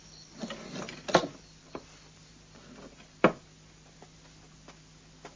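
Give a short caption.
A handful of light, scattered knocks and clicks.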